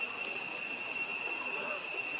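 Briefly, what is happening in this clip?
Steady high-pitched insect drone, one unbroken whine over a faint outdoor hiss.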